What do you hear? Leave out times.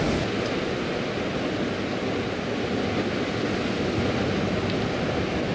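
Sea surf washing against rocks: a steady rush of breaking waves, with wind on the microphone.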